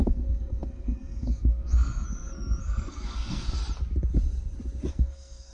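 Low, uneven rumble and irregular soft knocks of a handheld camera being moved about, with a thin high whistle over a hiss from about one and a half seconds in, lasting about two seconds.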